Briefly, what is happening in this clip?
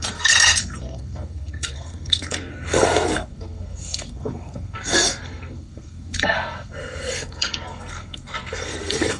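Close-up eating sounds of thukpa noodle soup.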